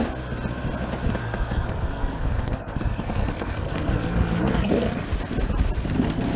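Enduro motorcycle engine running at part throttle on a rough dirt trail, heard from the bike itself, with constant rattling and knocking as the bike jolts over the ground. The engine note rises briefly at the start and again near the end.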